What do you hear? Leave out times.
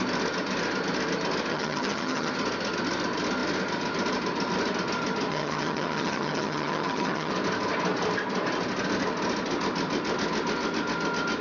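4.1-litre Chevrolet inline-six engine running steadily on wood gas from a gasifier while it drives an alternator. A fast, even beat of firing pulses with a faint whine over it.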